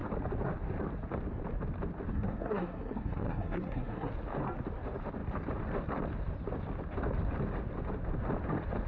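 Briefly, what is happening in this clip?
Mountain bike clattering down a rough, rocky trail: frequent knocks and rattles as the tyres and frame hit rocks and roots, over a steady low rumble of wind buffeting the camera microphone.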